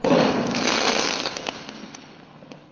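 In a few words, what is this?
fireworks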